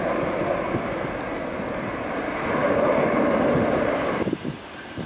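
Twin-jet airliner's engines at takeoff power as it lifts off a wet runway: a steady, loud roar that swells about two and a half seconds in, then cuts off abruptly near the end.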